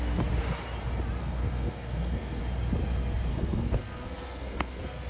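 A road vehicle running along, a steady low rumble with wind buffeting the microphone and scattered short knocks and rattles.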